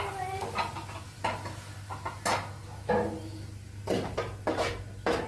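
A kitchen utensil knocking against a pot: about nine sharp clinks at uneven intervals, some with a short ring, over a low steady hum.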